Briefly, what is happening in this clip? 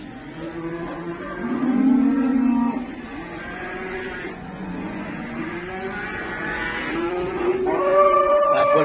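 Many cows mooing over one another, one call after another with hardly a gap, several of them long, high calls.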